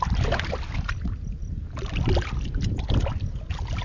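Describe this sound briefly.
Water splashing and sloshing irregularly, with many short sharp splashes.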